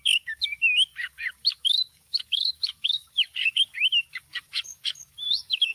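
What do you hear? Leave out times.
Oriental magpie-robin (kacer) singing loudly and without a break: a rapid, varied run of whistled phrases and sharp down-slurred notes, packed with learned phrases taken from other birds.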